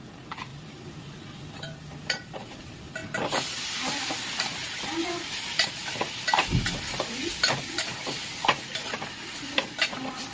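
Food frying in hot oil in a pan, with a spoon stirring and scraping against the pan. The sizzle starts suddenly about three and a half seconds in and stays loud, with frequent sharp clicks of the spoon.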